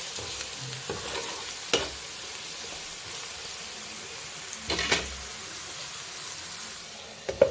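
Chicken pieces sizzling in oil in a non-stick frying pan as they are stirred with a metal spatula, which scrapes and knocks against the pan now and then. Near the end a glass lid is set on the pan with a few clinks, and the sizzle turns quieter.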